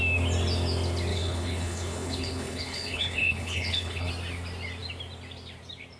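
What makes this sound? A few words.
background music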